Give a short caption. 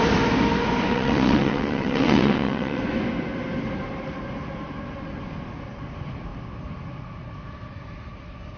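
Metro train pulling out of the station: its electric traction motors whine with a steadily rising pitch as it accelerates, under the wheels' rumble. The sound fades as the train goes into the tunnel.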